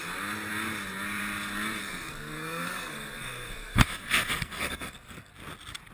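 1984 Yamaha Enticer snowmobile's two-stroke engine running in deep powder, its note wavering up and down, then sinking in pitch. About three and a half seconds in, a sudden heavy thump as the sled goes over, followed by snow crunching and rustling against the camera.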